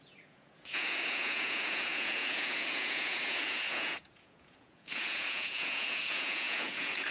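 Aerosol spray-paint can spraying in two long bursts of about three seconds each, with a pause of about a second between them.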